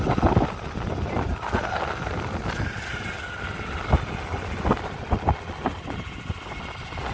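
Wind buffeting the microphone over a steady low engine rumble, with scattered sharp gusty knocks.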